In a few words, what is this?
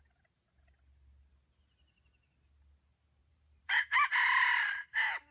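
rooster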